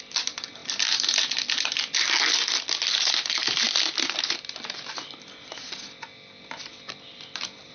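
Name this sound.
booster pack wrapper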